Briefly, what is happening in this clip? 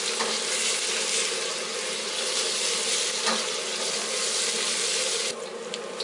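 Onions and aromatics sizzling as a metal ladle stirs and scrapes them around a carbon steel wok over a jet burner, charring them to season the wok.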